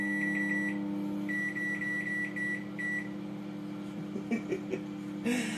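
Russell Hobbs RHFM2363 microwave oven running with a steady low hum while its start button is pressed rapidly over and over, each press adding 30 seconds of cooking time with a short high beep. The quick beeps run together for about the first three seconds, then only the hum goes on, with a few light clicks near the end.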